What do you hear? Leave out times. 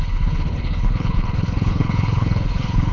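Motorcycle engine running steadily at low speed as the bike rides along a dirt track, an even putter of firing pulses.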